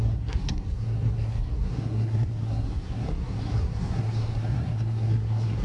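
Excursion boat's engine running with a steady low drone.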